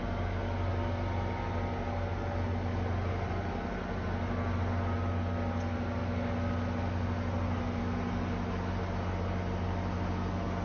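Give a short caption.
EMD GP40PH-2 diesel-electric locomotive's 16-cylinder two-stroke engine running with a steady low drone as it passes close along the platform.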